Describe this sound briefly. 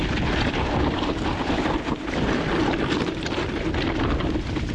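Electric mountain bike descending a steep dirt trail, heard through a GoPro: a constant rumble of wind on the microphone and knobby tyres over dirt and stones, with many small knocks and rattles from the bike.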